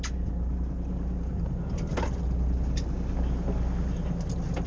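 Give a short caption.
Fishing boat's engine running steadily, a low drone, with a handful of brief sharp clicks scattered through it.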